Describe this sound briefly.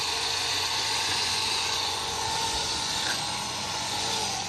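Hedge trimmer running steadily, a constant motor whine with a buzz of cutter noise that wavers slightly as it works.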